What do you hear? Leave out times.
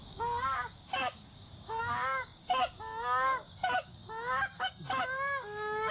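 Canada geese honking and clucking in quick, overlapping series of short calls, each rising and falling in pitch, over a steady high-pitched drone.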